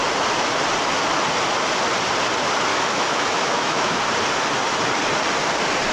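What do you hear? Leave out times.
Waterfalls, with a steady, even rush of falling water.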